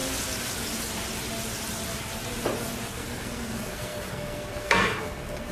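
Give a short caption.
Bean sprouts and melting butter sizzling in a nonstick frying pan.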